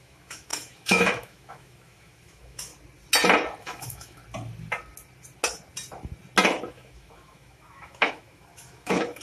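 Metal spatula scraping and clinking against an aluminium kadai and a steel plate as fried lentil fritters are lifted out of the oil, in separate short strokes every second or so, the longest near the end.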